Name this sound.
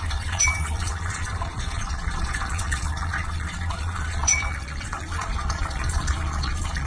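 water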